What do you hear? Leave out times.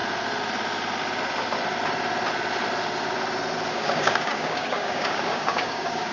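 Mini excavator (ユンボ) engine running steadily while its grab attachment tears into a wooden house wall.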